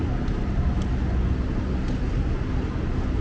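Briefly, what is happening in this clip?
Road traffic: a steady rumble of cars running along a city road, with a low engine hum.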